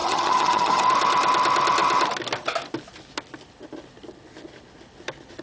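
Computerized sewing machine stitching a binding onto stretch fabric, with a quick even rattle of the needle and a steady motor whine for about two seconds before it stops. A few faint clicks follow while the fabric is repositioned.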